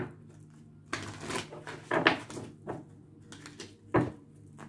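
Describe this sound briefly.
A deck of oracle cards being shuffled by hand: irregular bursts of rustling and flicking cards.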